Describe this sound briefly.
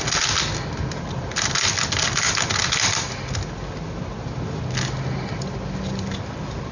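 Plastic layers of a 3x3 Rubik's cube clicking as they are turned by hand during a solve.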